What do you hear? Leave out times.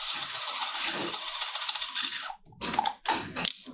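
Handheld electric drill boring a hole into the body of a TL-15 burglary-rated safe.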